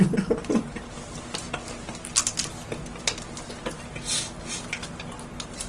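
A metal spoon scraping and clicking against a plastic parfait cup of soft ice cream, in scattered short clicks, after a brief laugh at the start.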